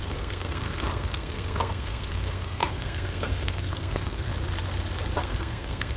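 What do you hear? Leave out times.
Onions sizzling as they fry in a small pan over a propane burner, with a few short clicks of metal tongs handling the food on the grate.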